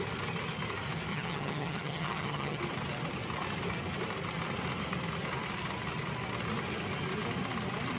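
Steady, dense din of a pachinko parlour: many machines running and steel balls rattling together, with no single sound standing out.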